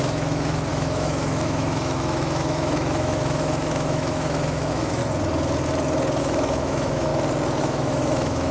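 Small engine at the stern of a wooden boat running steadily at an even speed, driving the boat across the lake.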